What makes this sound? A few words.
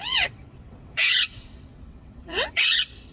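parakeet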